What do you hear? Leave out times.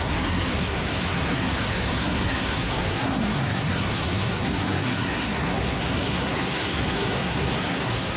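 Almond cracking and sorting line running: almonds pouring and shaking over vibrating steel sieve trays, with the machines' motors, making a steady, even noise.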